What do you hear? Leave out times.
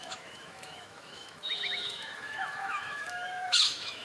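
Birds chirping.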